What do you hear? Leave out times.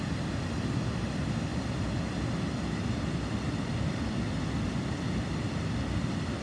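River water pouring over a stepped weir: a steady, deep rushing roar of white water that does not change.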